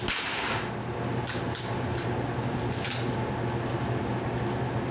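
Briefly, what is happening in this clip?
.22LR rifle shots, about a dozen sharp cracks at irregular intervals.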